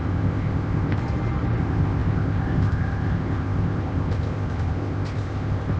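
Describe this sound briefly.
CC 206 diesel-electric locomotive approaching under power, its engine giving a steady low rumble.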